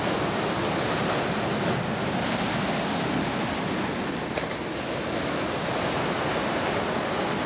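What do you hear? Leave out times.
Storm-driven surf washing onto a rocky shoreline and seawall.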